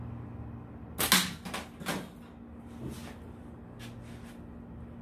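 A slingshot shot from a pair of small pliers used as an improvised frame: a sharp snap of the bands released about a second in, followed by a few fainter knocks and clicks.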